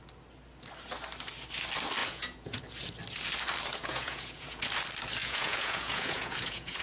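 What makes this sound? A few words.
paper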